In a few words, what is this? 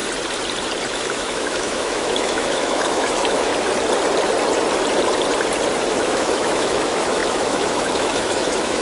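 water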